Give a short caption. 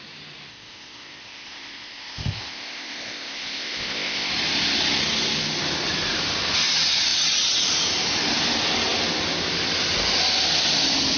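Passenger trains passing along a station platform.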